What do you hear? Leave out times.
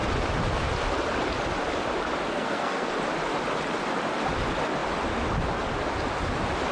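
Fast river water rushing over rocks in a shallow riffle, a steady rush.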